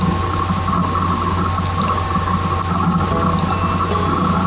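Steady low hum with faint hiss, the background noise of the recording, and a few faint clicks.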